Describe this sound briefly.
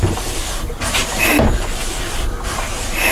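Hand-operated vacuum oil extractor drawing warm engine oil up a copper pipe from the sump.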